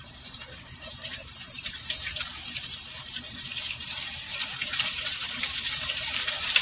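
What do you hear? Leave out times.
Hot oil in an electric deep fryer sizzling and crackling as floured shrimp are dropped in, a steady hiss full of small pops that grows louder as more shrimp go in.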